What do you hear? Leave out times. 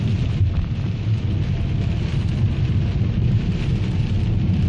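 Car cabin noise while driving through heavy rain: engine and tyres on the wet road with rain on the car, a steady rushing rumble. The engine note rises several times as the car accelerates.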